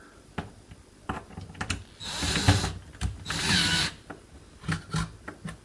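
Cordless drill-driver driving self-tapping screws through a metal drawer slide into a cabinet side panel: two short runs of the motor, about two and a half and four seconds in, with sharp clicks before and after.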